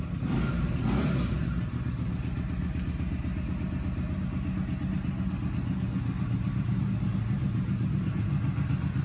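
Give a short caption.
Benda BD300's 298 cc water-cooled V-twin engine running.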